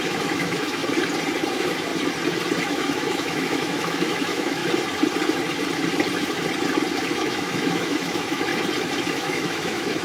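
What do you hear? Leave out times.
Steady rushing sound of running water, unchanging in level.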